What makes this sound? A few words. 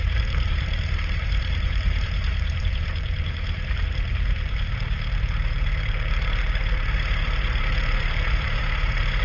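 aircraft engine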